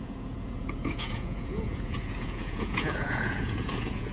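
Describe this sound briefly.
A heavy machine's engine running steadily while its auger drill bores into rocky ground. Frequent knocks and clanks come through as the bit hits rock.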